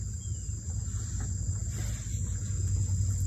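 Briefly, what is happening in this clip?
Insects trilling steadily in a continuous high-pitched drone, over a low steady rumble.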